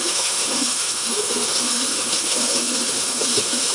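Kitchen faucet running steadily, the stream splashing onto and into a raw turkey as it is rinsed under the tap.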